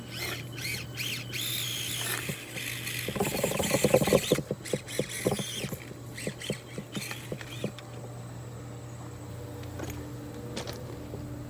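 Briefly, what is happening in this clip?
Axial SCX24 1/24-scale RC crawler driving over small rocks and gravel: its small electric motor and gears whir under a steady hum, with scattered clicks as the tyres scrabble.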